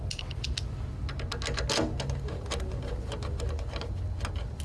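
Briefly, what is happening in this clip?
Irregular metallic clicks and taps of a hand tool working the screw of a handlebar bracket on a long-arm quilting machine, the screw being tightened back down.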